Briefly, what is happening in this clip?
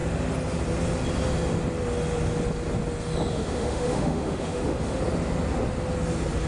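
Huina 580 RC hydraulic excavator's pump running with a steady high whine over a lower hum, wavering slightly in pitch now and then as the boom and bucket are worked.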